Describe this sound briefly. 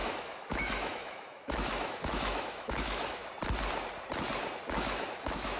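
9mm pistol shots.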